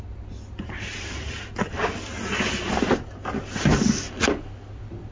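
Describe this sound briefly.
Packaging being handled and opened by hand.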